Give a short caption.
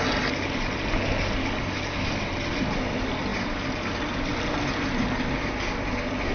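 Water from a gooseneck faucet running steadily into a stainless steel utility sink basin and down its newly connected drain, filling the P-trap as a first leak test.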